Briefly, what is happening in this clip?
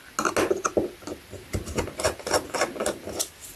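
Small screwdriver turning out the screws of a HEMA pencil sharpener's three-jaw chuck: irregular small clicks and scrapes of metal on metal.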